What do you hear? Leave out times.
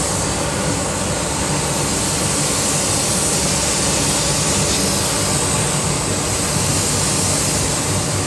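Paint spray booth running: a steady motor hum with a constant air hiss that swells and eases now and then.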